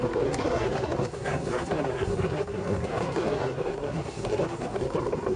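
Wind rushing over the microphone and the steady scraping rumble of a snow tube sliding fast down a packed-snow run, with a few faint shouts in the distance.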